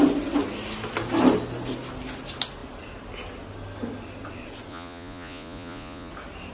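A few soft taps and rustles, then a sharp click about two and a half seconds in, followed by faint steady hiss.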